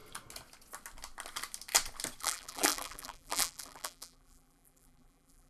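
Plastic trading-card pack wrapper (2020 Topps Stadium Club Chrome) crinkling as it is picked up from a stack and torn open, a run of sharp crackles that stops about four seconds in.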